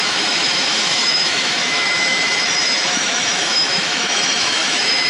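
Jet aircraft engines running steadily: a continuous rushing noise with a faint high whine.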